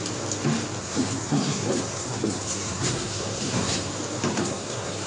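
A slice of bread frying in desi ghee and sugar in a nonstick pan over a very low flame: a gentle sizzle with scattered small crackles, and a few soft touches of a silicone spatula as the slice is turned about.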